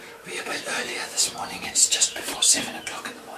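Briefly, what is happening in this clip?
A man talking in a low whisper, with hissy, breathy consonants.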